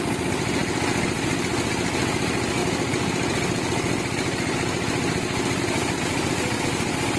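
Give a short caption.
Large stationary band sawmill running steadily, its blade sawing lengthwise through a big log: a loud, unbroken machine drone with hissing saw noise.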